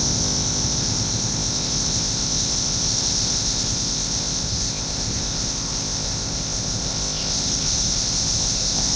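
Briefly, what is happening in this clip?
Chorus of Brood X 17-year periodical cicadas singing as one continuous high-pitched drone that swells and eases in slow waves.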